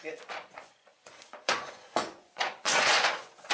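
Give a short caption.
Steel parts of a drywall panel lift's base and mast knocking and rattling together as they are worked into a V-shaped mount: a string of sharp metal clanks.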